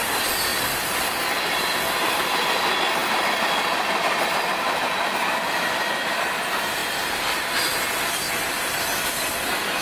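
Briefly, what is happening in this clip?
Freight train cars (tank cars and gondolas) rolling steadily past through a curve: a continuous clatter of wheels on rail, with the wheel flanges squealing faintly on the curved track.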